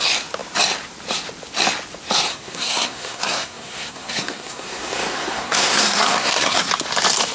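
Hands kneading and squeezing a crumbly falafel mixture in a bowl: a run of crunchy squishes about two a second, then a denser, louder crackly stretch near the end.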